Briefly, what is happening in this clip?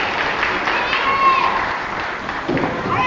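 Crowd in a large arena hall: many voices talking and calling out over one another, with some scattered clapping early on.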